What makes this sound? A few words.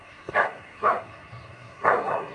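dog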